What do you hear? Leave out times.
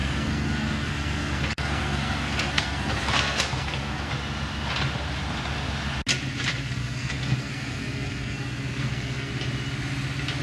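Excavator engines on an earthworks site running steadily, a low engine hum with a few short knocks.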